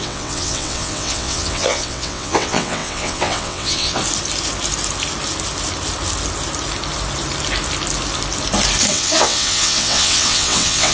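Sliced onions, green chilies and garlic sizzling in hot oil in a stainless steel pot, with a few sharp knocks from stirring. The sizzle gets louder about two-thirds of the way in.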